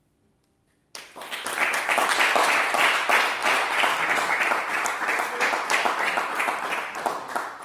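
Applause, a dense patter of hand claps that starts suddenly about a second in and dies away near the end.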